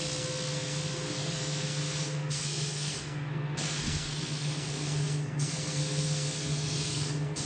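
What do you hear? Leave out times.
Air spray gun hissing as it lays a clear lacquer coat on a bike frame, sprayed in passes.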